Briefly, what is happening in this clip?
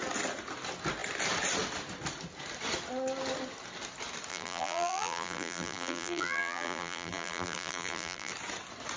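Wrapping paper crackling and tearing as a present is unwrapped by hand, under scattered children's voices calling out and chattering.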